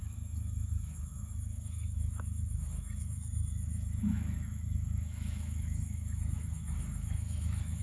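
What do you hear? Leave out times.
A young macaque eating ripe mango.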